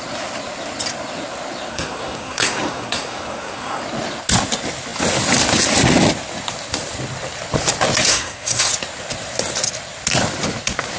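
Irregular sharp knocks and clacks of hard objects striking, about a dozen spread unevenly, some in quick clusters, the loudest about ten seconds in.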